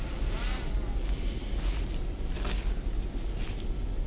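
Wind buffeting the microphone in a steady low rumble, with a few brief higher sounds, one about a second in that slides in pitch.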